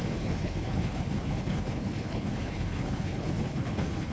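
Steady cabin noise inside a Boeing 747-400 in its climb: the engines and the air rushing past the fuselage make an even, low rumble.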